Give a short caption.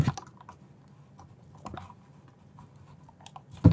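Sparse light clicks and taps of a stylus on a writing tablet as handwriting is put down.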